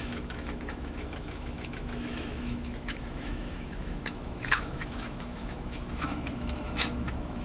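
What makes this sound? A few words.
pistol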